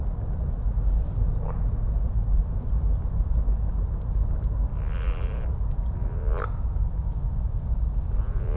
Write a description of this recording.
00:04 Berlin, Königsheide, Teich - pond ambience